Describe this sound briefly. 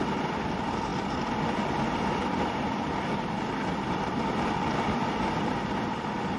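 Suzuki SV650N's V-twin engine running at steady road speed, under a steady rush of wind and road noise.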